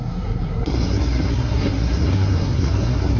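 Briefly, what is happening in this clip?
Large John Deere diesel farm machinery, tractor and combines, running steadily with a deep rumble and wind on the microphone.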